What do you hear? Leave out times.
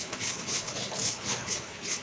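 A knife working through a grey mullet on a wooden chopping block.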